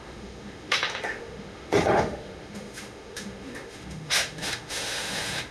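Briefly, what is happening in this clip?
Clinks and clatter of metal parts being handled at a bench vise, a caster wheel on a square metal tube and a cordless drill.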